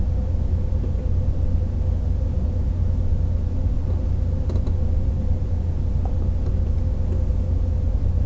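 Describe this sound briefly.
Steady low background rumble with a faint steady hum, and a few light clicks of hand tools (flush cutters and a soldering iron) touching the wire at a helping-hands clamp.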